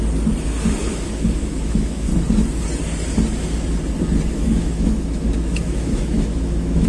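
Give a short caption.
Steady low rumble of a moving vehicle's engine and road noise while driving down a street, with a few brief louder swells as traffic passes.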